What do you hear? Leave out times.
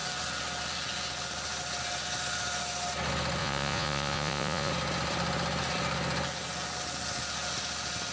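Table-mounted circular saw driven by a single-cylinder stationary diesel engine, ripping a wooden plank.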